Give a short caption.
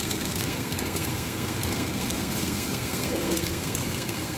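MIG welding arcs crackling and sizzling steadily as two welders run beads on steel checker plate.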